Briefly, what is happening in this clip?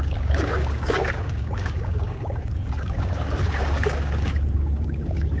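Water sloshing and splashing irregularly as a person wades through knee-deep muddy water, over a steady low rumble.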